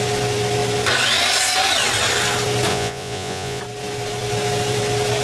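DeWalt miter saw running and cutting through a thin strip of wood, with a stretch of cutting noise from about a half to two seconds in, over a steady motor hum.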